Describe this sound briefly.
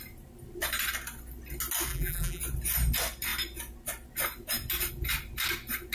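Chrome flushometer tube's coupling nut being turned by hand onto the toilet spud.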